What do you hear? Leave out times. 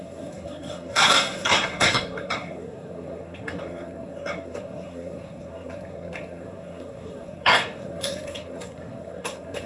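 Kitchenware being handled: scattered clinks and knocks of a ceramic plate and utensils.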